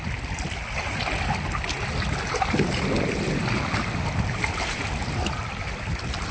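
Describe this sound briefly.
Wind rumbling on the microphone over small waves lapping against a rocky lakeshore, a steady noise with no clear pitch.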